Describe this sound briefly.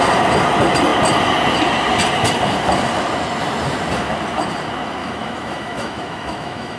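A light rail car passing close by on jointed street track and running away, its wheels clacking over the rail joints with a steady high whine.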